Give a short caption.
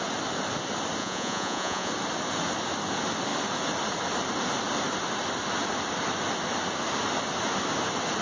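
Manimuthar waterfall and river in flood: heavy floodwater pouring over the rocks and rushing downstream in a steady, unbroken rush.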